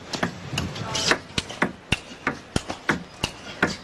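Table tennis ball being hit back and forth in a fast rally. It makes sharp clicks off the bats and the table, about three or four a second.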